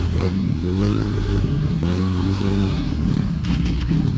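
Honda CRF150L's single-cylinder four-stroke engine running, its engine speed rising and falling as the bike is ridden over rocks. Clattering and scraping of the bike over the stones, most of it near the end.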